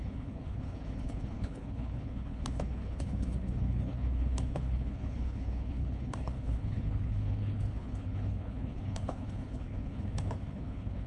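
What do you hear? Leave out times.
Laptop keyboard being typed on: scattered, irregular key clicks over a steady low hum.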